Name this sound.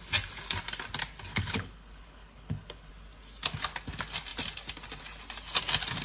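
food handling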